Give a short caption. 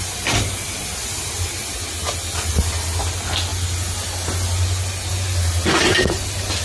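Aerosol spray-paint can hissing steadily as paint is sprayed onto a plastic bumper grille.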